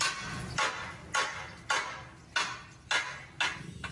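Sledgehammer blows on a steel sheet, about eight evenly spaced strikes roughly twice a second, each ringing briefly.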